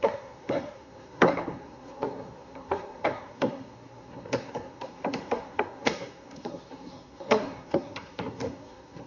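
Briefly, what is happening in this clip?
Hand tools knocking and clanking on the metal of a car's front steering knuckle and lower suspension during reassembly.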